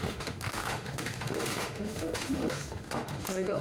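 Irregular clicks and crackles of close handling, several a second, with a few spoken words near the end.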